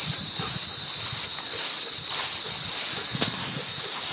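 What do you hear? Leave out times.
Footsteps swishing through tall meadow grass at an even walking pace, with dogs rustling through the grass nearby.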